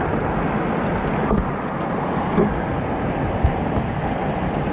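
Steady rush of water running through a shallow channel along a brick wall, with three short thumps spaced about a second apart.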